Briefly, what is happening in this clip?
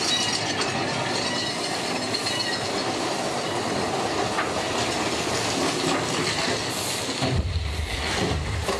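Big Thunder Mountain Railroad mine-train roller coaster clattering and rattling along its track through a tunnel.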